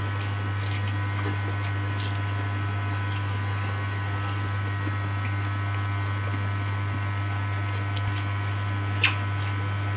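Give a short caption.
Steady electrical mains hum throughout, with a few short, soft clicks and smacks of a man eating noodles and rice with his hand and chewing.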